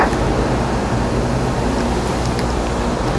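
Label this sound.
sip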